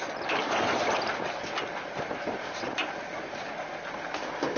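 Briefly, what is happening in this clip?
GAZ-63 truck's straight-six side-valve engine running steadily.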